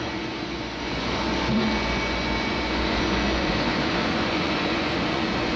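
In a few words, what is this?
milling machine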